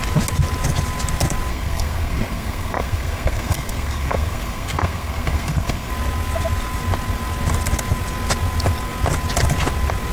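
Computer keyboard keys and mouse buttons clicking in scattered, irregular taps, as labels are typed into a dialog box, over a low steady hum.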